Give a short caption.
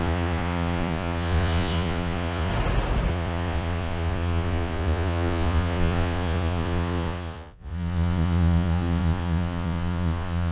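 Busy city road traffic: cars, buses and motorbikes running by with engine hum and tyre noise, steady throughout, with a couple of sudden brief gaps.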